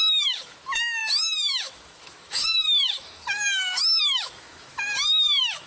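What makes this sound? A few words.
kitten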